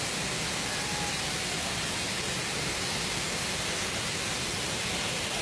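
Large waterfall in full flood: a steady, unbroken rush of falling water.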